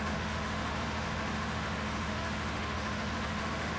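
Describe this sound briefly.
Diesel generator set's engine started from its DSE4520 controller.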